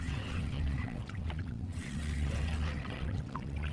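Water sloshing and trickling against a kayak hull at sea, with a low wind rumble on the microphone and a few faint clicks.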